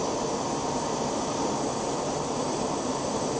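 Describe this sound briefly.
Homemade 3D-printed model gas turbine (jet engine) running at a steady speed: a loud, even rushing noise with a thin high whine held over it.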